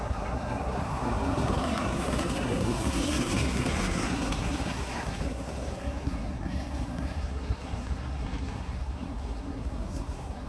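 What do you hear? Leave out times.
1977 Cadillac Fleetwood 75's 7-litre V8 running as the limousine drives slowly past.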